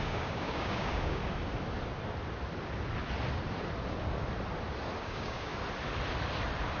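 Ocean surf washing onto the beach, a steady rush, with low wind rumble on the microphone.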